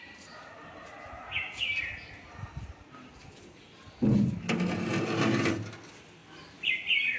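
A small bird chirps twice, each time a quick run of short falling notes. Between the chirps, about halfway through, comes a louder pitched sound lasting about a second and a half.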